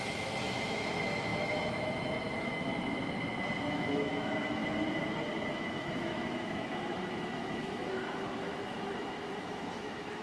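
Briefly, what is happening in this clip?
JR Kyushu 885 series electric express train running through the station.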